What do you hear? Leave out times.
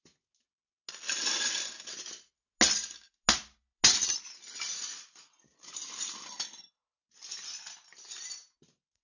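Ceramic plates and their shards being crushed under black platform high heels.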